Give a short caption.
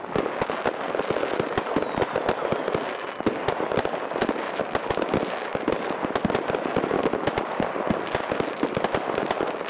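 Many fireworks going off at once: a dense, continuous barrage of bangs and crackling from aerial shells and firecrackers, with no break.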